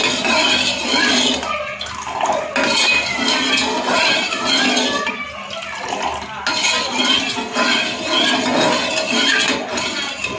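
Steel spoon scraping and clinking against the inside of an aluminium pot while stirring liquid jelly, with short pauses about one and a half and five and a half seconds in.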